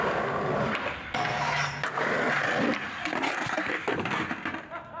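Skateboard rolling on concrete, with a run of sharp clacks and knocks of the board hitting the ground, ending in a slam as the skater falls and slides.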